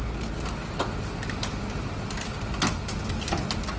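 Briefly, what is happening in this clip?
Pininfarina Battista electric hypercar creeping up a metal loading ramp into a transporter truck. A steady low hum runs throughout.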